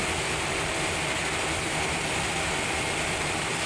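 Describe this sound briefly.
A sawmill's band saw running steadily while a log on its wheeled carriage is pushed along the rails toward the blade.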